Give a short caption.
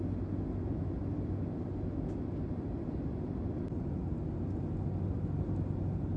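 Jet airliner cabin noise in cruise flight: a steady, even low rush with a constant low hum under it.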